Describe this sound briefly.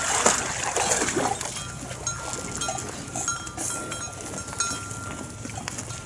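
N'Guni cattle wading and drinking in shallow lake water: hooves splashing and sloshing, with many small knocks and clinks and a thin high ringing note that comes and goes.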